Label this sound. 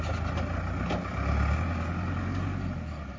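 truck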